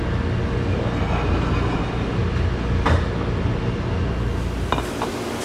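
Steady low rumble of restaurant kitchen noise, with a single light knock about two and a half seconds in. The rumble drops away about four and a half seconds in, leaving a quieter hiss.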